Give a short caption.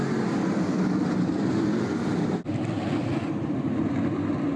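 A field of UMP dirt modified race cars, with small-block V8 engines, running hard around a dirt oval. Their engines blend into a loud, steady drone, rising and falling in pitch as cars pass.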